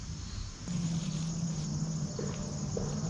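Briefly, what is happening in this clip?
Insects droning steadily at a high pitch over a low rumble.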